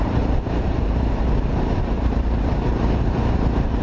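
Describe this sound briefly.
Yamaha XT 660 X single-cylinder four-stroke engine running under way, with heavy wind noise on the microphone at speed.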